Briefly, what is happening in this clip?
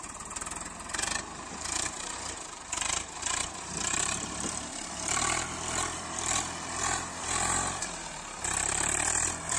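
Swaraj 855 tractor's three-cylinder diesel engine labouring under load as it pulls a fully loaded soil trolley through soft ground.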